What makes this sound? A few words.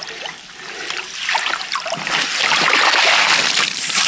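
landing net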